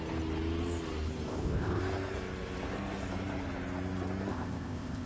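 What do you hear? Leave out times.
Engine of a sport side-by-side UTV revving up and down as it drives over dirt, its pitch rising and falling several times.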